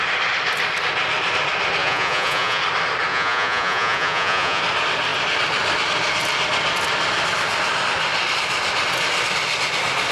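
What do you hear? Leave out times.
Western Maryland Scenic Railway steam locomotive No. 734, a 2-8-0, approaching under steam.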